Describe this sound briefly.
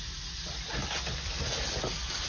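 Food sizzling in a frying pan: a faint, steady hiss with a few light clicks.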